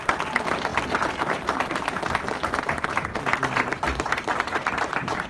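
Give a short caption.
Audience applauding: a couple of single claps.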